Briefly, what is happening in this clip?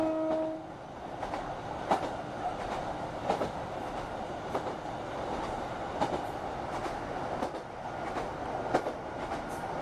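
Diesel passenger train heard from inside the carriage, running steadily with a constant rumble and frequent clicks of the wheels over rail joints.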